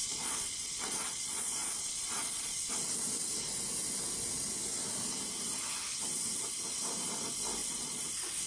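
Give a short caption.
Oxy-fuel gas torch flame hissing steadily while heating a steel rod and melting a filler rod into the joint, with faint scattered crackles.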